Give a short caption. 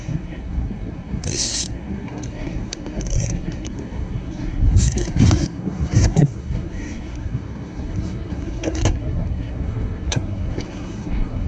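Close handling noise from an angler working a spinning rod and reel, his sleeve rubbing against the microphone: scattered rustles and clicks.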